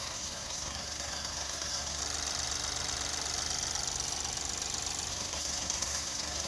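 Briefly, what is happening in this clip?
Mahindra TUV common-rail diesel engine idling with the bonnet open, with a steady ticking clatter that the owner takes for tappet noise.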